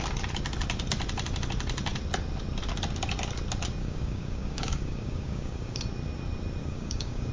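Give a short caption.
Typing on a computer keyboard in short bursts of quick keystrokes, with scattered single clicks in between, over a steady low hum.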